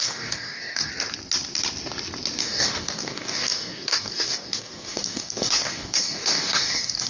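Open fire burning in a metal mesh fire basket, crackling with many irregular sharp pops over a steady hiss.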